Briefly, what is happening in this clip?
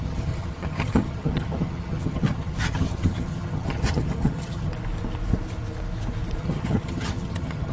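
Dough in a silicone kneading bag being pressed, folded and pushed on a wooden cutting board: irregular soft thumps and sharper knocks, with handling noise from the bag.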